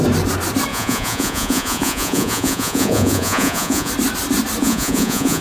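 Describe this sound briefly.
A light green crayon scribbled rapidly back and forth across drawing paper, shading in a drawing with a steady scratchy rubbing.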